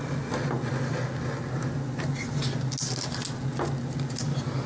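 Utility knife blade drawn along a ruler's edge, scoring through a thin plastic sheet: faint scraping with a few small sharp ticks.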